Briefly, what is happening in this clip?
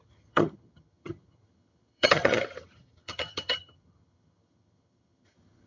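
Metal measuring cup tapping and clinking against a metal baking pan as a crumbly cake-mix crust is pressed down.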